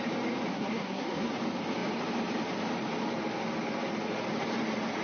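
Steady, loud whooshing drone of the auxiliary machinery (blowers and fans) running in the machine room of an energised WAG9/WAP7 three-phase electric locomotive, with a faint steady hum underneath.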